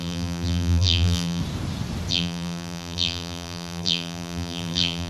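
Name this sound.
chirping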